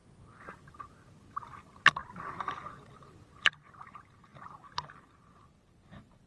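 Water sloshing and splashing around a person wading chest-deep, heard through a camera dipping in and out of the water, with three sharp clicks about two, three and a half, and five seconds in.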